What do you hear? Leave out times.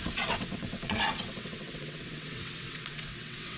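Pinto beans and onions frying in lard, a low, steady sizzle. Several sharp clicks and knocks cut through it.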